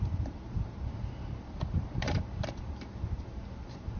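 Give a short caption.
Caframo Dragonfly fan running with a low hum, with scattered sharp clicks and taps as a cat paws at the spinning blades and wire guard.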